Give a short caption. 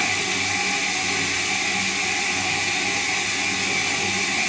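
Semitool ST-240 spin rinse dryer in its dry cycle, its wafer-cassette rotor spinning at about 2,000 RPM. The result is a steady rushing hiss over a low hum, running smooth with no vibration.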